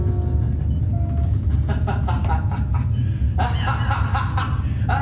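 A loud, steady low rumble, with indistinct voice-like sounds coming in from about two seconds in.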